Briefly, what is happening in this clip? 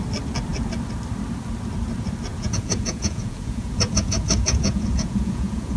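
A dip pen's metal nib scratching on paper in quick short strokes, laying down hatching marks.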